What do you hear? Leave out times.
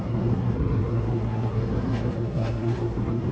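Steady mechanical hum with a few brief, faint rustles.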